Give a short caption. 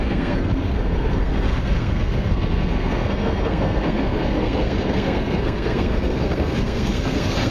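Freight cars of a long mixed freight train rolling past at trackside: a steady rumble of steel wheels on the rails, holding level as car after car goes by.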